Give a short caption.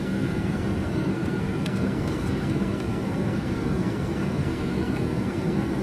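Boeing 767-400's GE CF6 turbofans running at low taxi thrust, heard inside the cabin as a steady low rumble with a faint steady whine on top.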